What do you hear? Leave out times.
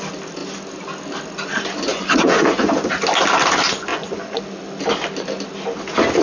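A labradoodle and a basset hound play-fighting, giving dog vocalizations in separate bursts.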